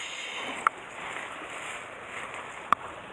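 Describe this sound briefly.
Steady rush of flowing river water, with three sharp clicks from handling the catch in the landing net.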